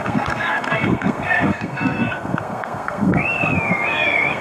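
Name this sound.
voices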